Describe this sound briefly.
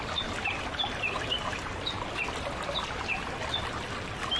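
Small waterfall splashing and trickling steadily over rock. A bird calls over it.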